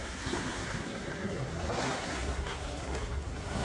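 Small lake waves lapping in shallow water at the shoreline, with wind rumbling on the microphone, the rumble stronger in the second half.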